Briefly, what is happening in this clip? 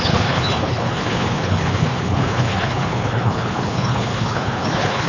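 Outdoor background: a steady high insect buzz over a low rumble of distant traffic.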